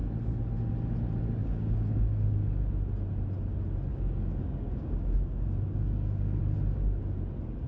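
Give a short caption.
A car driving, heard from inside the cabin: a steady low rumble of engine and road noise.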